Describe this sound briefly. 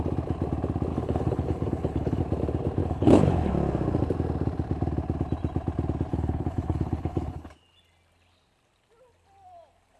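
Dirt bike engine working along a rough trail.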